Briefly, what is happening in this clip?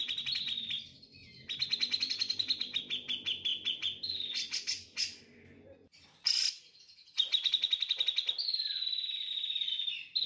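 Grey-cheeked bulbul (cucak jenggot) singing.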